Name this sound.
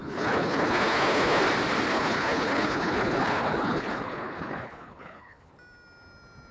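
wind noise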